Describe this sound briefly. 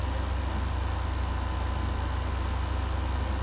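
Steady low electrical hum with an even hiss over it and a faint steady high tone: the background noise of the narration recording, unchanging throughout.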